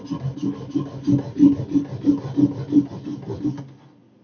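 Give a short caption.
Sharpening stone of a BECKYRE BY-200R guided-rod knife sharpener rasping back and forth along a kitchen knife's edge in quick, even strokes.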